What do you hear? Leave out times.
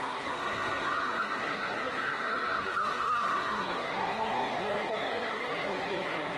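Emergency vehicle siren in a slow wail.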